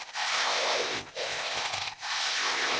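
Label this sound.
scrub brush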